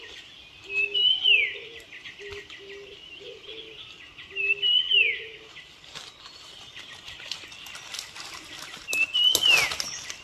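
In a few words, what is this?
bird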